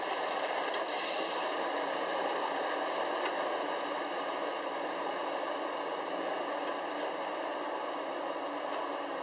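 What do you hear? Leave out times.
Gremo 1050H forestry harvester running steadily under load, engine and hydraulics together with a steady whine.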